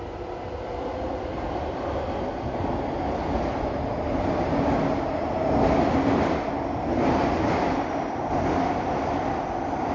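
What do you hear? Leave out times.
Cabin noise of an SMRT C151B metro train running between stations: a steady rumble of wheels and running gear heard from inside the car.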